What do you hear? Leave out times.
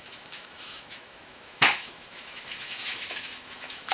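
Two West Highland white terriers tussling over a ball on a tile floor: scattered short knocks and clicks.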